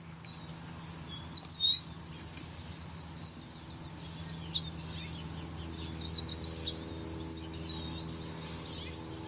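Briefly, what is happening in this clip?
A songbird chirping over and over.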